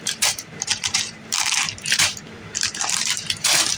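Plastic instant noodle packets crinkling as they are picked up and moved, in a string of irregular short rustles.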